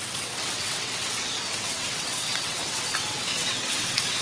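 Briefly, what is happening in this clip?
Steady light rain falling on leaves, with a few scattered sharp drips.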